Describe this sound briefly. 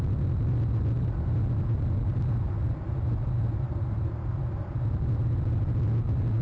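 Strong wind buffeting an outdoor webcam microphone: a loud, steady low rumble that surges and eases.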